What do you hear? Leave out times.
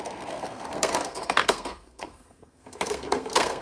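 Plastic balls rolling and rattling down the plastic spiral chutes of a marble-run tower, clicking as they drop from one spiral to the next.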